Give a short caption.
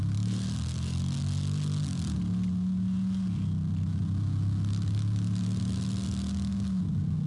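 Police car's engine accelerating hard through its gears.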